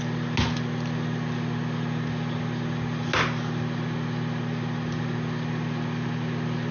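Microwave oven running with a steady hum while it heats a container of water. Two sharp knocks cut through it, about half a second in and again about three seconds in.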